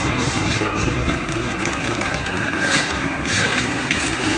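Railway level crossing warning alarm sounding steadily as the road lights show and the barriers prepare to lower, over a low steady rumble of street noise.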